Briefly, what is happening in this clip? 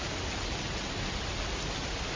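Heavy rain pouring steadily, with a low rumble underneath.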